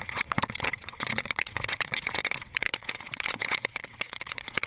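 Storm rain and wind beating on the camera, the drops striking close to the microphone as a dense, irregular crackle of taps over a steady rush.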